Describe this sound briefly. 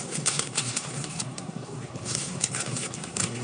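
Light, irregular crisp clicking and crinkling of parchment paper as cut pie-crust pieces are peeled off it by hand, over a faint steady hum.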